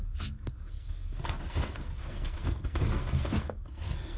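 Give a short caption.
Drink cartons and plastic milk sachets being handled and put onto refrigerator shelves: scattered knocks and rustling.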